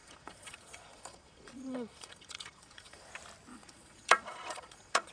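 Communal eating: small clicks of chopsticks and a ladle against ceramic bowls and a steel wok, with a short hummed vocal sound about one and a half seconds in. Two sharp clinks stand out near the end, the second followed by a brief voice.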